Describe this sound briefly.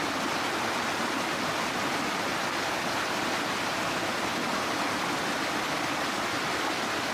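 Small cascade of water splashing over rocks in a forest creek, a steady even rush.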